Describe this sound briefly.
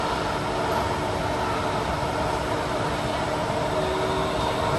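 Steady running noise inside a Kawasaki & CRRC CT251 metro car in motion: an even rumble of the wheels on the rails, with faint held tones over it.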